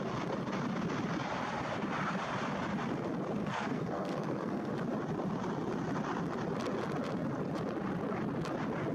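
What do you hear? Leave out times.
Airbus A380 jet engines on landing approach.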